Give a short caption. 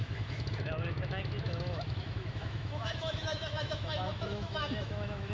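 Small low-capacity underbone motorcycle engine running under load and unable to pull the bike up a slippery dirt slope while it is pushed from behind. The engine note holds fairly steady throughout, with voices over it at times.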